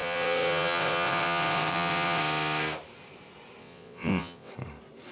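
Pro Moser 3000 W hair dryer switched on briefly: its motor and fan run with a steady pitched whine over a rush of air for about three seconds, then cut off sharply. A short knock follows near the end.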